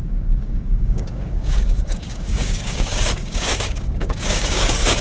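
Clear plastic bag crinkling and rustling in bursts as a scuba mask is unwrapped by hand, over a steady low hum.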